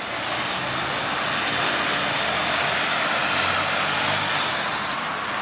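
Steady distant engine drone over outdoor town ambience, with a low hum under it and a few faint ticks; it fades in at the very start.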